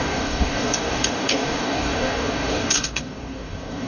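Scissors clicking as they are handled: three light clicks about a second in, then a louder quick cluster of clicks just before three seconds. After the louder clicks the steady background hum quietens.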